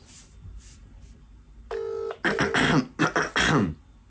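UK telephone ringback tone playing through a mobile phone's speaker, one ring starting about two seconds in. It is then covered by several loud bursts of a man clearing his throat.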